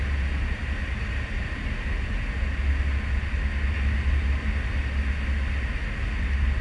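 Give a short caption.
Cruise ship Serenade of the Seas under way at sea: a steady low rumble and rushing noise, with wind on the microphone.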